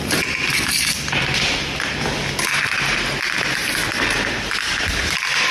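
Rustling and handling noise of someone walking with things in hand, with many light irregular clicks and clinks from keys on a lanyard.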